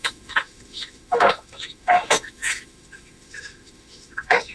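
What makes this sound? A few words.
spoon and pan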